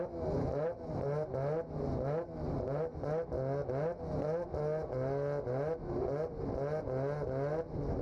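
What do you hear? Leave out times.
Rotary engine of a dirt-oval hotrod race car heard from inside the cockpit, revving up and down rapidly and repeatedly as the throttle is worked on and off.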